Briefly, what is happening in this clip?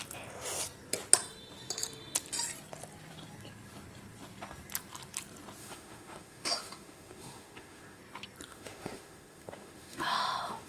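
Close-miked eating of chow mein noodles: chewing and slurping, with short clicks of cutlery on the plate.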